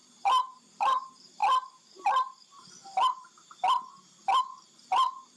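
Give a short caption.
White-breasted waterhen calling. A quick run of overlapping calls opens.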